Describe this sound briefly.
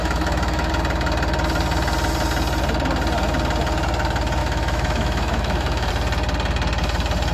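Eicher 380 tractor's diesel engine running steadily as it pulls a tine cultivator through the field.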